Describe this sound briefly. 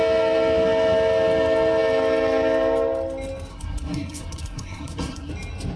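Diesel locomotive air horn blowing the grade-crossing signal.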